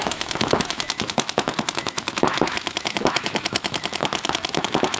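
Paintball markers firing rapidly, several at once, in a dense unbroken stream of sharp pops, many shots a second.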